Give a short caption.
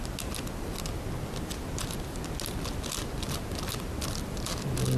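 A 4x4 Rubik's cube being twisted by hand: its plastic layers click and clatter in quick, irregular turns.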